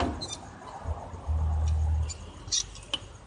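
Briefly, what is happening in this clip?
Light clicks and taps from hands handling a brass tube and small parts.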